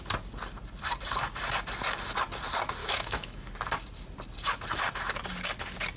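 Scissors cutting through a folded sheet of A4 paper: a quick, irregular run of snips as several long strips are cut one after another.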